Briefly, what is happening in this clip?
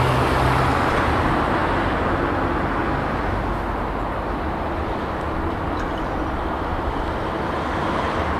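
City street traffic: a steady wash of cars passing, swelling and fading as vehicles go by.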